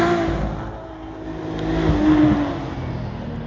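A Nissan Skyline race car passes close at full throttle, its engine note dropping a little in pitch as it goes by and fading within about a second. Another car's engine is heard more faintly a couple of seconds later.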